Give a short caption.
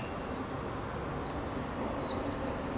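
Forest birdsong.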